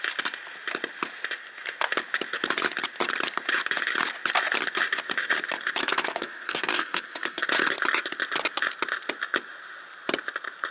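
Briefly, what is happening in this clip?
Small fountain firework burning, dense crackling over a steady hiss as it sprays sparks.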